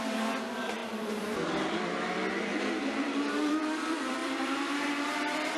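A pack of Legends race cars running together around a dirt oval, their Yamaha 1250 cc motorcycle engines overlapping at different pitches that rise and fall as the cars go around.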